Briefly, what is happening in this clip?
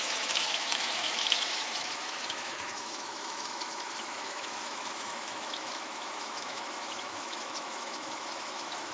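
Cornmeal-coated cod fillets frying in hot olive oil in a cast iron skillet: a steady low hiss.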